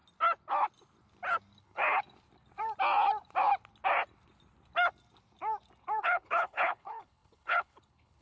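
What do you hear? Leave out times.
Freshly started beagle pups giving tongue on a track.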